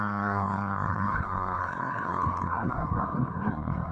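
Radio-controlled speedboat's motor running flat out, a steady high-pitched whine that thins out about one and a half seconds in as the boat moves away across the floodwater. Irregular low thumps in the second half.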